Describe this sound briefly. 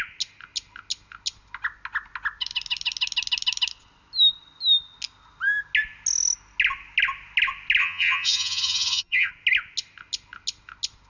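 Songbird chirps, fast trills and short whistles over a completely silent background, with the same phrases coming round several times.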